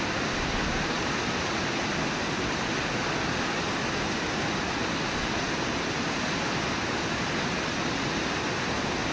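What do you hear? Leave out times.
Brooks River whitewater rushing steadily: an even, unbroken rush of water noise.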